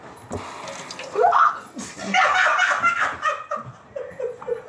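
Water running from a kitchen sink faucet, with a person laughing over it.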